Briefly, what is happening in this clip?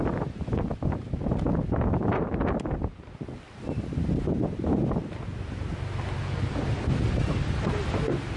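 Strong gusty wind buffeting the microphone, storm wind from a cyclone.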